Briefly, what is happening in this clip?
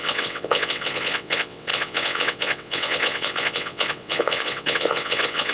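Typewriter keys clacking in a fast, unbroken run of keystrokes as the text is typed out.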